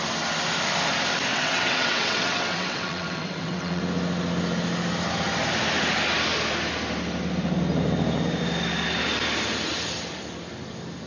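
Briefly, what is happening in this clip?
A Great Western Railway intercity multiple-unit train pulling out along the platform, with its underfloor engines running and the noise building steadily.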